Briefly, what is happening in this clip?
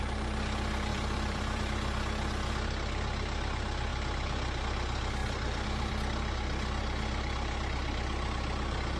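Kubota M6060 tractor's diesel engine running steadily while its front loader works a round hay bale.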